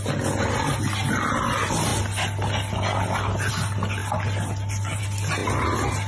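French bulldogs making short, irregular dog noises as they play-wrestle, over a steady low hum.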